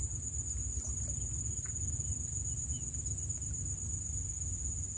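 Steady high-pitched chorus of crickets or similar insects at dusk, over a low, constant rumble.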